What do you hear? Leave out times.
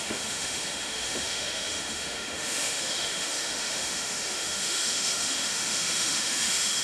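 A steam-hauled train running on the rails: a steady rumble of wheels on track with a few sharp clicks, getting steadily louder.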